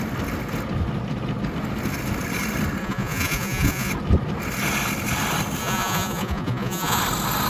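Drill press running, its twist bit boring into a small hardwood block, with the cutting noise swelling several times as the bit feeds in. A single knock comes about halfway, and the sound cuts off suddenly near the end.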